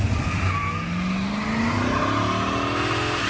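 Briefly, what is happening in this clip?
Car revving hard during a burnout, with tire squeal over the engine. The engine pitch climbs.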